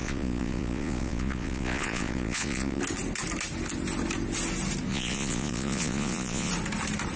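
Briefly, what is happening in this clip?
Sharp clicks, taps and scrapes of a utensil on ceramic plates in scattered clusters as ketoprak is plated and scraped into a paper wrapper. A motor vehicle passes on the street.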